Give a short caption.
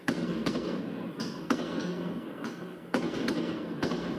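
Fireworks going off outside: a rapid series of sharp bangs and crackles over a low rumble.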